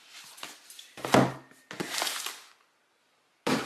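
A cardboard box holding a boxed knife set being handled: a few knocks and a heavier thump, then a short scraping, sliding rustle of cardboard, after which the sound cuts off abruptly.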